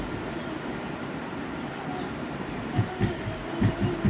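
Steady low room noise with a few soft, low thumps about three seconds in and again near the end.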